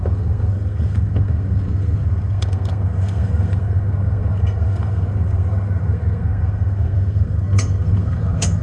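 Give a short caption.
Boat's outboard motor running at idle with a steady low hum, with a few sharp knocks and clicks on the hull and gear along the way.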